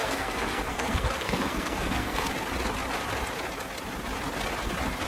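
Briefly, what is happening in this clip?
Steady rain falling, a dense hiss with scattered tapping of individual drops.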